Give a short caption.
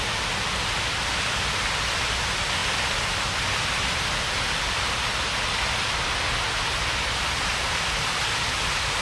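Steady rushing hiss of Buckingham Fountain's water jets and sprays splashing into the basin, with a low rumble underneath.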